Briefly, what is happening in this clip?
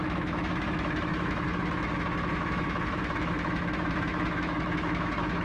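Farmtrac 60 tractor's diesel engine idling steadily.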